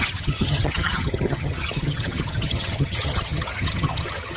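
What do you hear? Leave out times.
Wind buffeting the microphone in gusts, over choppy lake water lapping at the rocky shore.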